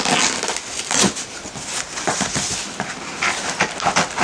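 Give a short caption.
A cardboard shipping box being opened by hand: scissors cutting packing tape, tape tearing and peeling, and cardboard flaps rustling in scattered sharp crackles.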